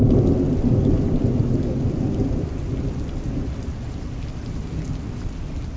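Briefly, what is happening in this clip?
Moderate thunderstorm: steady rain hissing throughout, with rolling thunder.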